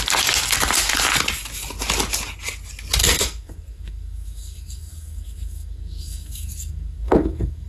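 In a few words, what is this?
soap wrapper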